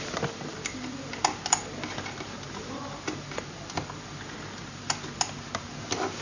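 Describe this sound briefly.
Scattered light plastic clicks and taps in small irregular groups as the small feet are pressed back onto the plastic underside of a Microsoft IntelliMouse optical mouse and the mouse is handled.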